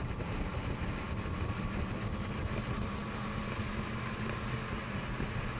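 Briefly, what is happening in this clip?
Motorboat engines running steadily at speed, heard from aboard a moving boat.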